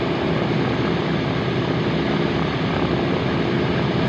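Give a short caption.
The four Wright R-1820 Cyclone radial engines of a B-17G Flying Fortress run steadily as the bomber taxis.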